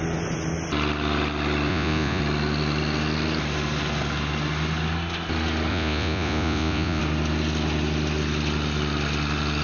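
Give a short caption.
John Deere 1025R compact tractor's three-cylinder diesel engine running steadily under load while it pulls a Sweep-All lawn sweeper across the grass. The engine note changes abruptly several times, at cuts between shots.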